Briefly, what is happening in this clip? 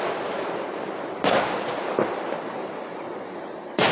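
Aerial firework shells bursting overhead.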